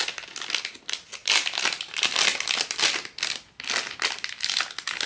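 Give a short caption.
POP MART blind-box packaging being unwrapped by hand, crinkling in irregular bursts with brief pauses.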